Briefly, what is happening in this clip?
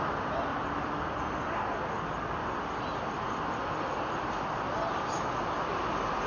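Steady road traffic noise from a busy multi-lane city street: the tyres and engines of many passing cars, vans and trucks blended into one even rumble.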